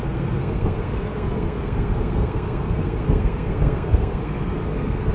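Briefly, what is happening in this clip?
Heat pump outdoor unit running in heating mode: a steady low rumble from the compressor and outdoor fan.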